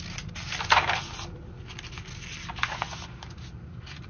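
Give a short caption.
Paper and card rustling as a handmade junk journal is handled: the twine tie undone, pages flipped and paper tags slid out of pockets. Scattered short rustles and flaps at irregular intervals, a few louder ones, over a faint steady low hum.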